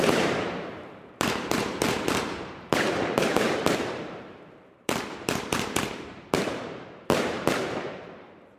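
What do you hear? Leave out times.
Blackboxx Ladykiller firework battery firing shot after shot.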